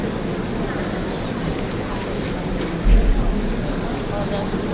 National Theater, Taiwan - Before the show started
Before the show started
13 March, ~14:00